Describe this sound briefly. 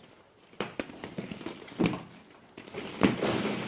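Hollow plastic ball-pit balls clattering and rustling as a white-faced capuchin monkey scrambles through them.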